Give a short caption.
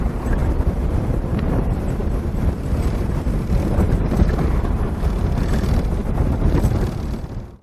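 1962 Corvette's numbers-matching 300 hp 327 cubic-inch V8 accelerating.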